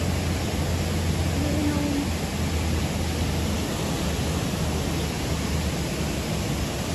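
Steady, loud rush of water from a man-made waterfall, an even hiss with no let-up.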